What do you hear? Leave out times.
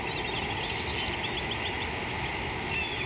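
Outdoor bush ambience: a steady high-pitched drone runs throughout, with many short bird chirps scattered over it and a low, even rumble underneath.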